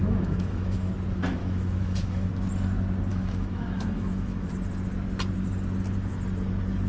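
A steady, unchanging low mechanical hum, with a few faint clicks.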